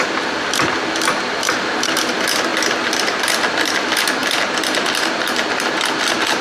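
Sharp metallic clicks of a ratchet wrench as bolts are run down in the engine bay, a few clicks a second at an irregular pace, stopping near the end.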